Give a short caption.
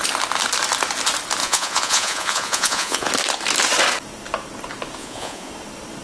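Kitchenware being handled on a countertop.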